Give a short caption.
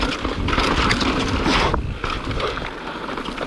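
Mountain bike ridden down a rough trail: a steady rushing of tyres and air, with frequent knocks and rattles from the bike over bumps.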